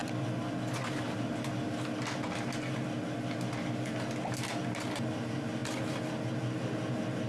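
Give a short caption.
A steady electric appliance hum, as from a cafe machine's motor or compressor, with scattered clinks and clicks of cups and utensils being handled.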